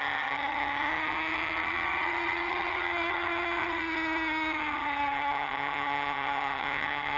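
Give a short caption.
Honda CBR1000RR's inline-four engine with a full Akrapovic exhaust, heard close up from a tail-mounted camera at track speed, over a steady rush of wind.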